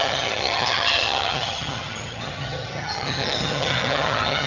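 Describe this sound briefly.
Basketball bouncing on a hardwood gym court amid players' and spectators' voices, echoing in a large hall.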